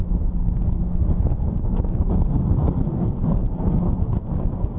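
Heavy wind buffeting the microphone as a Yellowfin flats boat runs across the water, with a steady low engine hum underneath that is clearest in the first few seconds.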